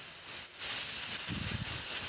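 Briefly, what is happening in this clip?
Compressed air from an air-compressor blowgun hissing through a blocked lawnmower carburettor slow idle jet to force the dirt out.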